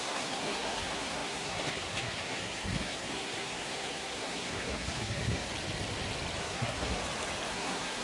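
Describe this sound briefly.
Shallow river rapids rushing over stones: a steady rush of water.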